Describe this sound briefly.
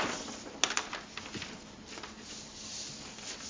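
A large folded paper road map rustling and crackling as it is handled and laid out flat, with sharper crinkles now and then.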